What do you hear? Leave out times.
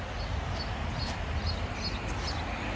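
A small bird chirping over a steady low rumble outdoors.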